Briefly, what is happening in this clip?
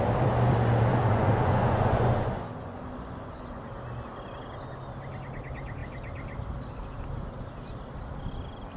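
Outdoor ambience.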